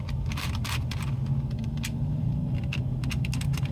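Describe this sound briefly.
Plastic puzzle pieces clicking and clattering as the circular sections of an intersecting-circles twisty puzzle are turned by hand, in irregular runs of clicks, over a steady low hum.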